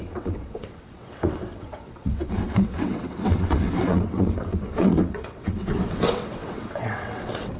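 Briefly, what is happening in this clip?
Irregular knocks, scrapes and rustles of hands feeding a power wire up through the front wheel well, against the wheel-well liner.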